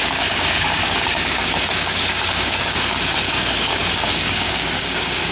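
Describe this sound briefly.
Curried sautéed onions sizzling steadily in a hot frying pan as canned coconut milk is poured in.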